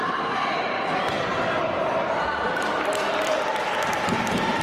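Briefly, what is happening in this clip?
Players and spectators calling out, their voices echoing through a large sports hall, over the thuds of a futsal ball being kicked and bouncing on the wooden court.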